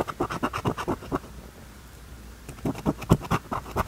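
Scratch-off lottery ticket being scratched in quick short strokes, several a second, with a pause of about a second in the middle before a second run of strokes.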